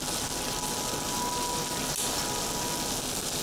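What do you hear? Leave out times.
Beef slices sizzling steadily in a ridged grill pan, a constant high hiss.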